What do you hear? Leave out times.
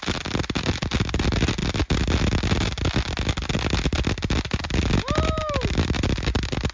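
TNT Mad Trolls ground fountain firework burning.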